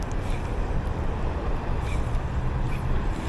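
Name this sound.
wind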